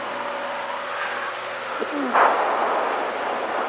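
Single-engine Cessna's piston engine and propeller running steadily, a drone with a few steady hum tones heard inside the cockpit. A short low falling sound comes about two seconds in.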